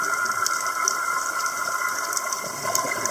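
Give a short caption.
Underwater sound of a scuba diver breathing through a regulator.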